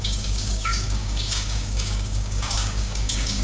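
Hot frying fat in a pan crackling and spitting in irregular little pops while some of the fat is poured off, over a steady low hum.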